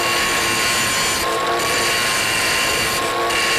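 Cordless 4-inch angle grinder with an abrasive disc running at full speed with a steady high whine, grinding the burred cut end of a threaded rod flat. The grinding hiss drops out briefly twice as the disc comes off the metal.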